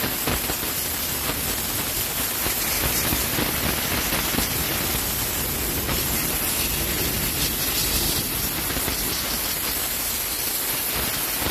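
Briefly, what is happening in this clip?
Optima steam cleaner's wand spraying a jet of steam onto an engine: a steady, continuous hiss.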